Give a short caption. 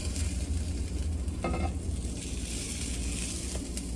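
Pancake batter sizzling in a hot nonstick frying pan, over a steady low hum, with a few short clicks of a spatula against the pan.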